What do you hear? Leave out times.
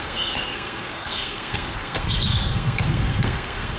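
Hatchet chopping a wooden branch.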